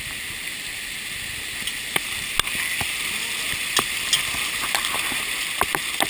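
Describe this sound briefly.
Rain falling on the river, a steady hiss that grows slowly louder, with scattered sharp taps on top.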